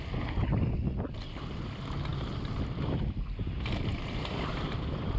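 Wind buffeting the microphone at riding speed, with mountain bike tyres rolling over loose gravel and occasional short clatters from the bike.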